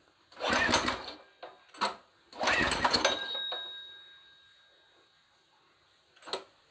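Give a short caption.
New 200 cc single-cylinder four-stroke engine of the Honda GX200 type being pull-started again and again on its first start, with the choke closed.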